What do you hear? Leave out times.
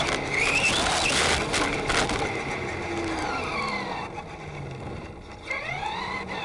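Traxxas Rustler RC truck's Castle Creations 7700kv brushless motor whining, rising and falling in pitch several times as the truck speeds up and slows.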